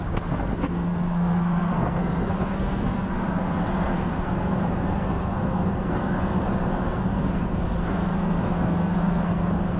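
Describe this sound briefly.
Steady road noise inside a moving car at highway speed.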